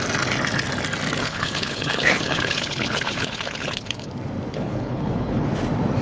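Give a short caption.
Hot water from a solar water heater's outlet pipe gushing into a steel bowl and splashing onto the wet ground.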